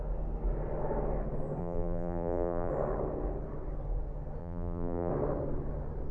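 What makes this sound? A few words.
vehicle engine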